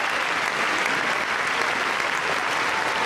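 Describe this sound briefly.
Circus audience applauding steadily, with a few whistles rising above the clapping.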